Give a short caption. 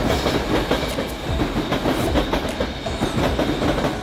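A passenger train running through a station, its wheels clacking over the rail joints in a dense, continuous clatter.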